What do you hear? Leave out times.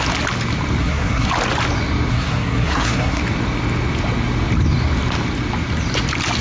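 Pool water splashing and sloshing in several bursts as a swimmer in a handstand moves her legs and drops back into the water.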